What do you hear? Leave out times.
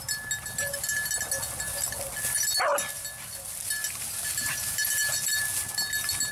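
Beagle baying on a rabbit trail.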